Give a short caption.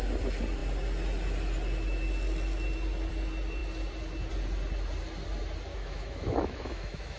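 V/Line N-class diesel locomotive running at a station.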